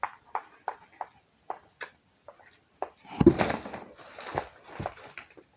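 White plastic spoon tapping and scraping in a plastic crayon-box tray while stirring shaving cream into glue slime, in soft separate ticks. About three and a half seconds in there is a louder rustling handling noise with a low bump.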